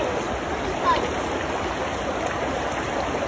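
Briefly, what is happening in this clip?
Shallow river water running over rocks: a steady, even rush.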